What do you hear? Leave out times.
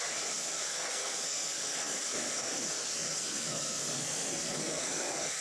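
Pressure washer jet spraying water onto an alloy wheel and tyre, rinsing it: a loud, steady hiss with a faint steady whine underneath.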